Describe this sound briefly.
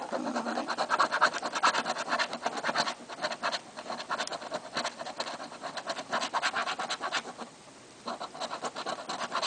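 A coin scratching the coating off a scratch-off lottery ticket in quick back-and-forth strokes.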